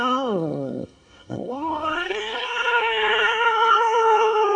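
Tabby cat yowling a defensive warning: a short falling yowl, then after a brief break one long drawn-out yowl that rises and holds steady.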